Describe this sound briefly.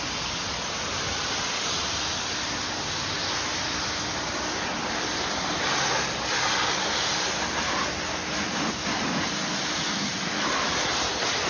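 High-pressure car wash wand spraying.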